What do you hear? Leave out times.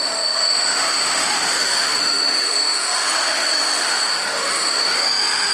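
Electric motor and propeller of a Breeze Pro FP3 indoor foam plane whining steadily.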